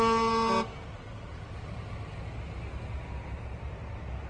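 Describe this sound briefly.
Diesel engines of passing semi-trailer trucks rumbling steadily, with truck horns sounding again and again.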